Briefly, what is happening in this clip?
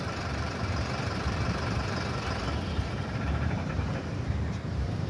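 Road traffic: a queue of motorcycles, cars and a bus with their engines idling and running, a steady low engine noise.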